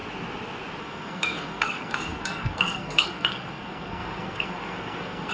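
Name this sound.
spoon and bowl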